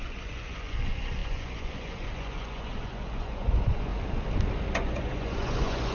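The Chevrolet Silverado 2500 HD's 6.6-litre Duramax LMM V8 turbodiesel idling steadily. There are low thumps about one and four seconds in and a sharp click about five seconds in.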